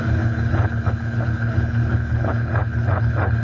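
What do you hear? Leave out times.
Quadcopter's electric motors and propellers running in flight, heard from the onboard camera: a steady high whine over a strong low hum, with frequent short crackles throughout.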